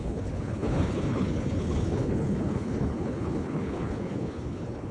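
Ocean surf: a wave breaking and washing up the beach, growing louder about a second in and slowly easing off, with wind buffeting the microphone.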